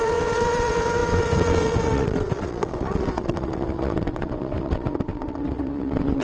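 Suzuki GSX-R1000 superbike's inline-four engine held at high revs under full throttle. About two seconds in, the pitch drops as the throttle is rolled off, and it winds steadily lower as the bike slows.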